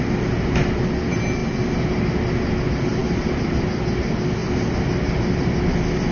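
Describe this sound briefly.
Kintetsu express electric train (5200-series set coupled to a 1437-series set) standing at the platform.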